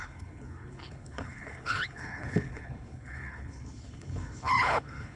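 Pet parrots calling: a few short, harsh calls scattered through, the loudest a call falling in pitch about four and a half seconds in.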